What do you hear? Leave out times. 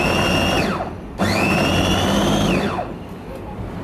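Small electric food chopper's motor run in three pulses, grinding lentils with garlic and ginger: a short one.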